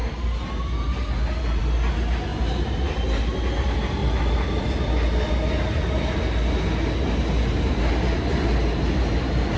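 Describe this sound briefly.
R160 subway train pulling out: the traction motors' whine climbs in pitch as it accelerates, over a heavy rumble of wheels on rail.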